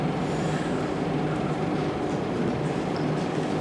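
Steady room noise in a hall: a low, even hum under a constant hiss, with no speech.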